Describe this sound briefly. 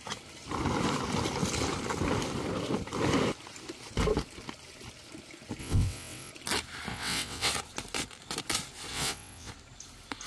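Handling a steel wheelbarrow, shovel and a sack of cement on grass.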